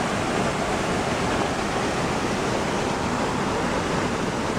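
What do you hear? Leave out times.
A waterfall in full flow, its whitewater rushing steadily.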